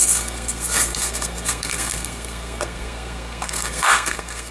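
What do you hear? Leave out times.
Damp soil substrate in a tarantula enclosure being dug and pressed by hand to seat a water dish.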